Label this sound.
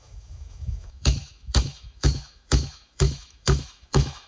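axe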